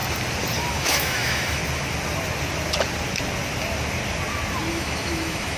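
Spinning or casting reel and rod during a cast: one sharp snap about half a second in with a brief whirr after it, then two light clicks around the middle, over a steady hiss of wind.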